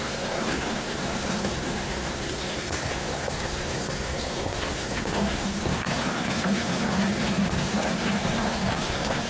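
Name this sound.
rain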